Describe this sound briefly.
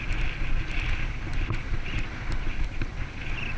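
Mountain bike rolling fast along a dirt forest trail: a steady low rumble and rushing noise from the tyres and the ride, with several sharp knocks and rattles as the bike jolts over bumps and roots.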